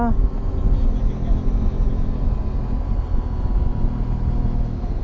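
Motorcycle cruising at road speed: a steady engine drone under a thick rush of wind and road noise.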